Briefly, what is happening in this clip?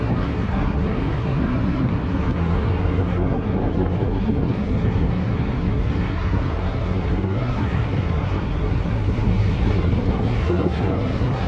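A vehicle engine running steadily, with wind noise on the microphone.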